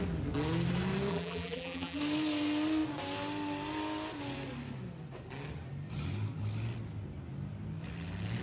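Demolition derby car engines running hard, one revving up with its pitch climbing for a few seconds and then dropping away, with another short rev near the end.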